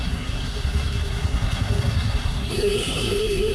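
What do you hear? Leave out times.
Street traffic rumbling.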